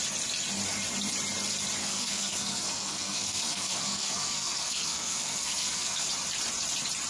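Water running steadily from a garden hose and splashing onto a dog's wet coat and the concrete floor beneath it.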